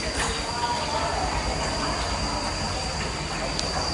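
Indistinct chatter of people on the boats, not close enough to make out words, over a steady high-pitched hum and a low rumble.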